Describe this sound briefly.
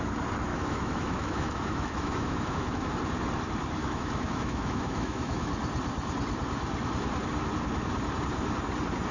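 Engine-driven paddy thresher running steadily while rice stalks are fed into its drum and threshed. A loud, even mechanical drone.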